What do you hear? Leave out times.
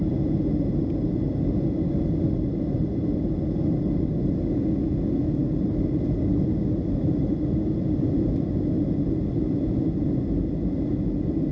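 Steady engine and airflow noise inside the cabin of a Boeing 757-200 in flight, from its Rolls-Royce RB211 turbofans, a deep even drone with faint steady high tones above it.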